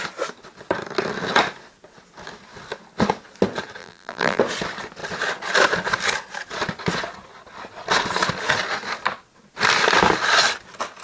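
Cardboard shipping box being cut open and its flaps handled, with scraping, clicks and rustling, then crumpled paper packing rustled and pulled out, loudest about nine and a half seconds in.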